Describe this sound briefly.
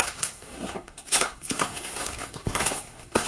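A cardboard box being opened by hand and its packaging reached into: irregular rustling and crinkling with a few sharper crackles.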